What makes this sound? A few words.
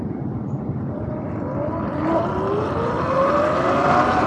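electric motorbike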